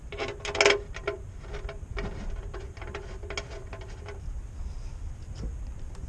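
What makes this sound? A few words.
oil filter wrench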